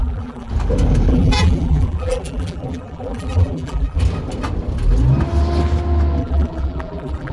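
Motor traffic: cars running past with a steady low rumble and scattered knocks, and a held tone starting about five seconds in that falls slightly in pitch, as from a passing vehicle's horn.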